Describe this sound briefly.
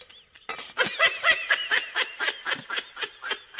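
A man laughing loudly and hysterically in fast, rhythmic 'ha-ha-ha' bursts: a meme laugh clip edited in as a gag.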